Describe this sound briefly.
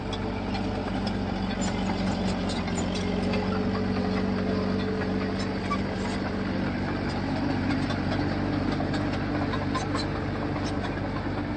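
Diesel engine of heavy construction machinery running steadily.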